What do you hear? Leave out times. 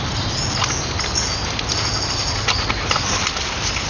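A ferro-rod fire steel being struck over a Trangia meths burner to light it.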